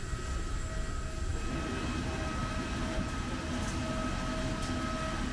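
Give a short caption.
Steady low rumble with a constant high whine over it, as heard from inside a moving vehicle such as an airport train or an aircraft.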